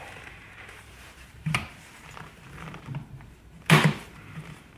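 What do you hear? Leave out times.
Plastic clips on the Anker Soundcore Life Q35 ear pad's frame snapping off the earcup housing as a blade is pried around the pad.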